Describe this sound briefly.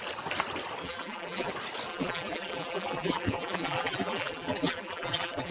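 A shallow runoff stream trickling and splashing over stones down a rutted forest track, a steady soft hiss. Scattered light crunches of footsteps on wet leaves and gravel run through it.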